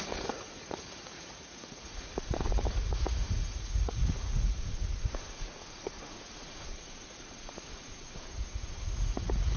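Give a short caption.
Baitcasting reel and rod being worked on a cast and retrieve: small clicks and knocks of the reel and handling.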